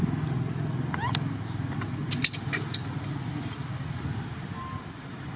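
Baby macaque giving one short rising squeak about a second in, over a steady low rumble, with a few sharp clicks a little before the middle.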